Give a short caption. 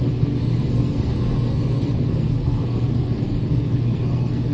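Steady low hum of room background noise.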